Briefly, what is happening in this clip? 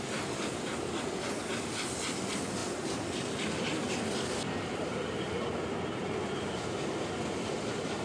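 Steam-hauled passenger train running past at speed.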